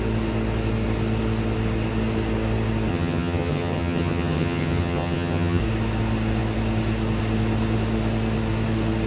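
Steady electrical hum made of several low tones, over a faint even hiss.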